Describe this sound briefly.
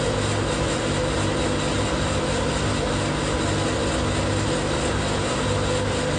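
12 kg Probat Probatone P12 Series 2 coffee roaster running steadily mid-roast: a constant mechanical hum with several steady tones over an even rushing noise.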